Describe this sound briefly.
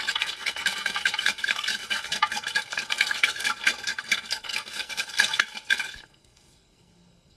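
Steel bar driven down into a catalytic converter to knock out its ceramic honeycomb: a run of sharp, ringing metal clanks.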